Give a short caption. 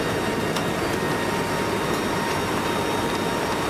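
Loud, steady noise of rushing wind and the four turboprop engines of a Lockheed C-130 Hercules in flight, heard from its open rear ramp.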